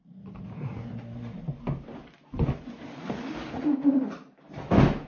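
Foam packaging insert and cardboard box being handled and moved on a table: rustling and scraping, with a sharp knock at the start and a louder thud about four and a half seconds in.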